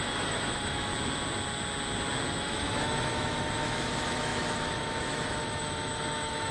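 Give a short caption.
Wind rushing over the onboard camera of a Bixler 2 electric RC plane in flight, with the steady whine of its pusher electric motor and propeller.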